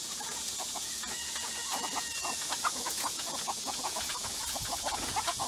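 A flock of hens clucking in a wire pen: many short, scattered clucks. Near the end a longer, wavering call sets in.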